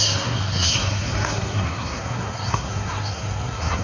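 Outdoor wildlife ambience: short rising chirps repeating about twice a second over a steady high-pitched insect drone, with a low hum underneath and a few faint clicks.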